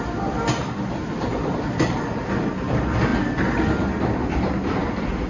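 Log flume boat being carried up a chain lift hill: the lift conveyor rattles and rumbles steadily, with two sharp clanks about a half and one and a half seconds in.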